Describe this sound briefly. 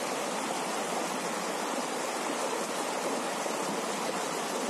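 Flowing water running in a steady, unbroken rush, with little deep rumble.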